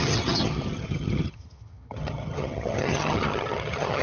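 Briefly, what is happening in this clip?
Small petrol engines of lawn equipment running and revving up and down.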